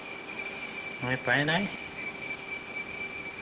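Old recording of an elderly Thai monk's sermon: one short spoken phrase about a second in. It sits over constant recording hiss and a thin, steady high whine that fill the pauses.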